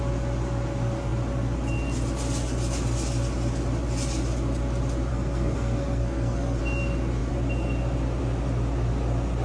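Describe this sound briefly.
Steady low machine hum of deli kitchen equipment.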